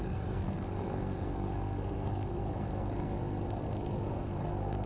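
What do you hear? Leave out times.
Motorcycle engine running steadily while riding on a wet road, with wind and rain noise on the microphone.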